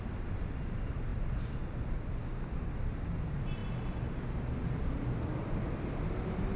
台北市中山區松江里 - In the Street
Environmental sounds, Walking In the Street, Motorcycle sound, Traffic Sound, Binaural recordings, Zoom H4n+ Soundman OKM II
Taipei City, Taiwan